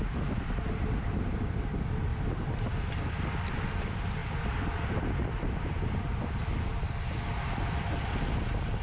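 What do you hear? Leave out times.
Wind buffeting a microphone carried at speed in a bicycle race: a steady low rumble with a rushing noise that swells now and then.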